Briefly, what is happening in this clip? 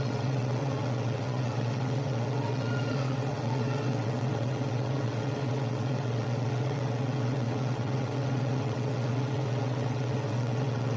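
A steady, unchanging low mechanical hum of a running kitchen appliance motor.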